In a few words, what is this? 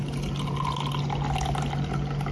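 pouring water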